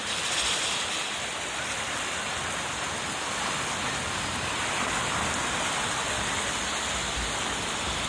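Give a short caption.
Swollen, muddy Katsura River in flood after torrential rain, rushing steadily as a broad, even hiss.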